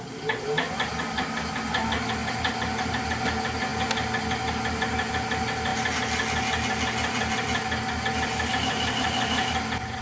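Wood lathe starting up and running steadily with an oak barrel blank spinning on it, its motor humming with a regular low pulsing.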